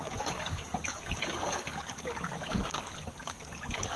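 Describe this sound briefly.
Kayak paddle strokes in river water: the blades dipping in and water trickling and dripping off them in an irregular patter, with a few low rumbles.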